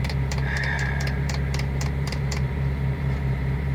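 Steady low hum of an idling car engine, with a run of light, irregular ticks, about three or four a second, that stops roughly two and a half seconds in.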